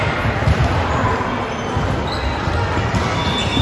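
Basketball bouncing on a hardwood court with irregular low thuds, and sneakers squeaking briefly a couple of times in the second half, in a reverberant gym.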